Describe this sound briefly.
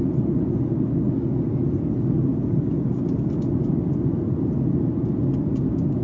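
Steady, low rumble of a Boeing 737's jet engines and airflow heard inside the passenger cabin in flight.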